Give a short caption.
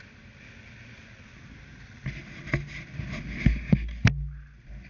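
ATV engines idling steadily.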